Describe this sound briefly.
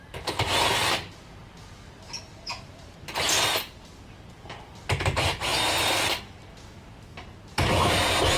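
Cordless impact wrench run in four short bursts on a car wheel's lug nuts, loosening them to take the wheel off.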